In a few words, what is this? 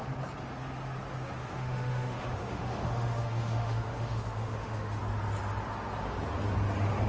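traffic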